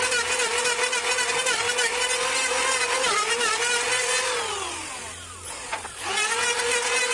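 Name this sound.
power planer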